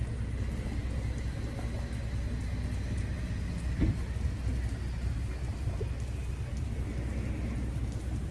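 Lake water lapping and splashing steadily against the pier posts and a moored boat, over a steady low hum. A single knock comes near the middle.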